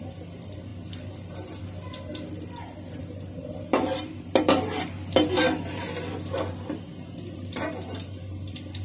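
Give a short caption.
Oil sizzling faintly in a metal kadai as a slotted spoon scrapes and clinks against the pan, lifting out fried bitter gourd slices.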